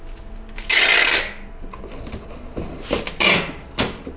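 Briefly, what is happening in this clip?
Cardboard shipping box being folded and handled.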